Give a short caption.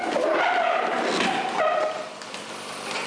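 Air being drawn out of a plastic vacuum bag sealed over a ski press mould, through its valve.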